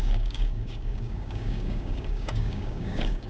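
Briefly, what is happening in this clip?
Wind buffeting a bike-mounted GoPro's microphone as the bicycle rolls along an asphalt path: a steady low rumble, with tyre noise and scattered clicks and rattles from the bike.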